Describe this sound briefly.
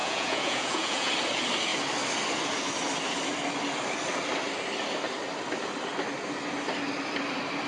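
Bulleid Battle of Britain class steam locomotive 34067 Tangmere, a three-cylinder Pacific, approaching and passing with its train, growing steadily louder.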